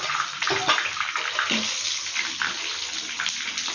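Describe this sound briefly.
Frozen hash brown patties frying in bubbling hot oil in a pan: a steady sizzle with scattered crackles and pops.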